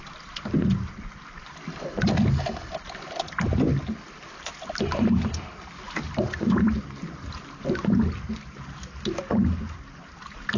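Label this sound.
water lapping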